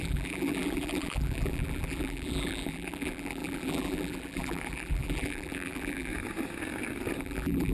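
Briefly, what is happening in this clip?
Mountain bike ridden fast down a rough, rocky trail: wind rushing over the microphone and the tyres rumbling, with frequent clicks and rattles from the bike over rocks.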